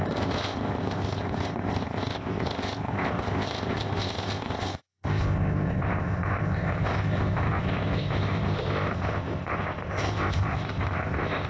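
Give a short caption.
Ride noise of a moving passenger train, heard from aboard: a steady rumble of wheels on the rails with frequent short clicks and clatter.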